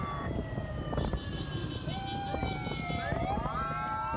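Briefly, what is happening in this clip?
Several police motorcycle sirens sounding together in overlapping wails that rise sharply and fall away slowly.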